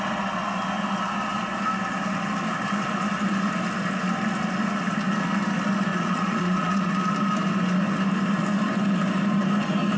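Stadium crowd cheering steadily after a ring presentation, growing a little louder near the end, heard through a television's speaker.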